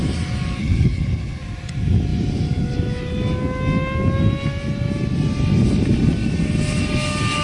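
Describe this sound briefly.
Electric motor and propeller of a Quickie 500 RC airplane whining in flight. The whine slowly rises in pitch.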